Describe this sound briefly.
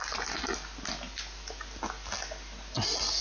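Chewing a crunchy puffed potato snack.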